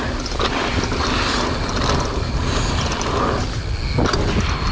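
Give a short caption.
Steady rushing wind noise on the microphone with a low rumble of tyres on a dirt trail, as a bike rides down the trail.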